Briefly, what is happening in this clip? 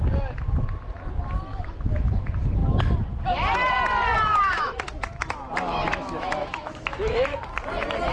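Baseball spectators talking and calling out.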